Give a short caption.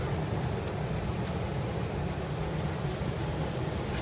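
Inside a city transit bus: the steady low rumble of the bus running.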